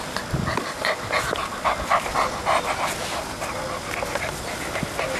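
Samoyed puppy panting in quick short breaths, most plainly from about half a second in to about halfway through, with scattered light clicks.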